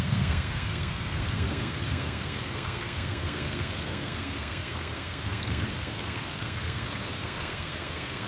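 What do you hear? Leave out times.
Steady heavy rain hissing, with sharp ticks of single drops close by. Low rolls of thunder swell and fade several times.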